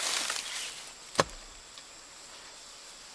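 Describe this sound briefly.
A blade chopping at a banana plant.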